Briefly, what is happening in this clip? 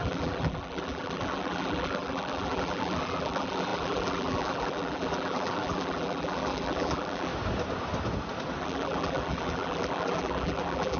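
Ride-on miniature park train running along its track, a steady loud noise of the small cars' wheels on the rails.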